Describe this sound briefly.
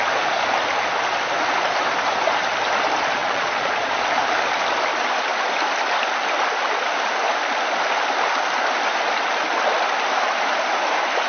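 Small stream tumbling over rocks.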